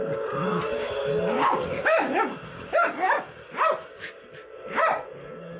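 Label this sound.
dog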